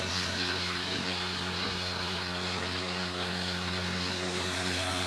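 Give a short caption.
Six-cylinder diesel irrigation engine running at a steady speed under load, driving a 3300 gpm irrigation pump through a driveshaft; an even, constant engine drone with no change in pitch.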